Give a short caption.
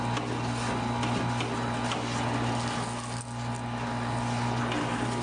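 Industrial vacuum running steadily with a low hum and a rush of air through a 2-inch hose as it sucks Portland cement out of a steel drum. Scattered sharp ticks come as the nozzle works over the drum's bottom.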